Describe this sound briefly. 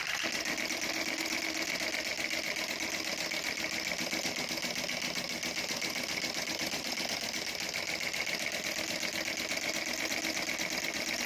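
Homemade 12 V solenoid engine running: a coil on a syringe barrel pulls the plunger to turn a pulley flywheel, giving a fast, even clatter of clicks.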